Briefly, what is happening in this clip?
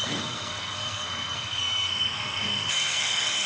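Hand-held hot-air plastic welding gun running, its blower giving a steady whirring hiss with a thin high whine as hot air melts plastic filler rod into the bumper crack.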